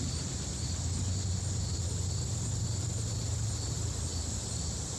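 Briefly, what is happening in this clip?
Steady, faint, high-pitched insect chorus with a faint regular pulsing.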